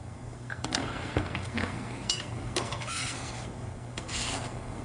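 Putty knife scraping on a slate table bed, mixing water into seam-putty powder: a few light clicks of the blade on the stone, then rasping scrapes from about three seconds in.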